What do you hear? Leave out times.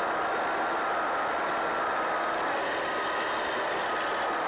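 Caterpillar D8T bulldozer's C15 ACERT diesel running steadily under load as the dozer pushes dirt, with the clatter of its tracks.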